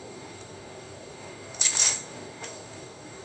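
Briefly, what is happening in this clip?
A plastic bottle of fish-oil supplement capsules being handled and turned in the hands.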